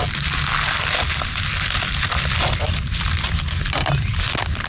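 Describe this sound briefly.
Knife cutting through a bunch of chives on a cutting board.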